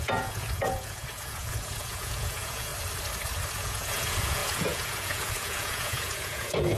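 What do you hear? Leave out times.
Chopped poblano peppers sizzling in a pan with a little water, lid off, while a spatula knocks and scrapes against the pan several times.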